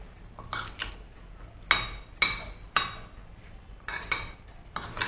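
A metal fork clinking against a glass bowl while stirring chopped salad vegetables: about nine irregular light clinks, each with a short ring.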